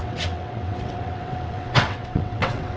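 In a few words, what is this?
mallet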